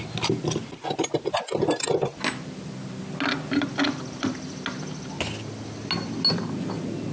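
Steel mounting brackets, bolts and nuts clinking and knocking as they are fitted to a gate opener's motor arm on a wooden workbench. The sharp taps are irregular, and a few ring briefly near the end.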